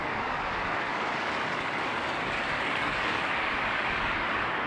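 Jet engine noise of an Airbus A320 on final approach: a steady, even rush of sound that swells slightly midway.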